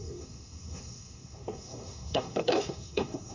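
Light plastic clicks and taps as a glossy black ABS grille trim piece is handled and wiped with a coating applicator over a plastic drain pan, a quick cluster of them about two and a half seconds in.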